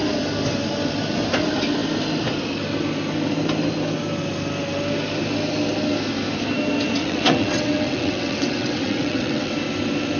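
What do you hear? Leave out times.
Diesel engine of a JCB 3DX backhoe loader running steadily as it digs and loads soil into a tractor trolley.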